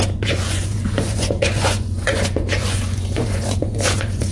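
Risen yeast dough being kneaded again by hand in a plastic bowl: a run of soft, irregular squeezes and slaps.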